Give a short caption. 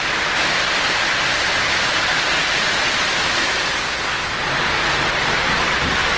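3-rail O-scale model freight train rolling past, a steady rolling noise of metal wheels on the track.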